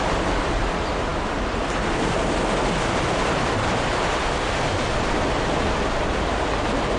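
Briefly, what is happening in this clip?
Ocean surf washing onto a beach.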